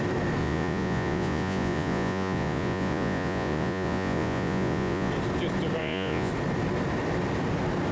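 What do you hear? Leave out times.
Refrigeration condensing unit running: the 20 HP Copeland compressor and condenser fan make a loud, steady hum with a steady whine over it. The compressor is on a test run with fresh POE oil after conversion from R22 to R407C, run to see whether its oil returns to the crankcase.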